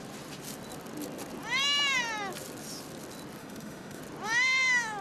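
Domestic cat meowing twice, about two and a half seconds apart, each meow rising then falling in pitch, while it is held and brushed during grooming.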